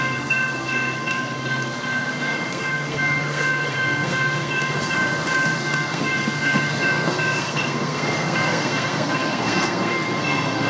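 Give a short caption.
Metra stainless-steel bilevel passenger cars rolling past at close range as the outbound train pulls away, wheels clacking over the rails, with steady high tones throughout.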